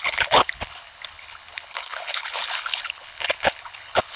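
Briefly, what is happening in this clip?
Hands splashing and groping in shallow muddy water, in irregular bursts of sloshing and trickling, as fish are caught by hand.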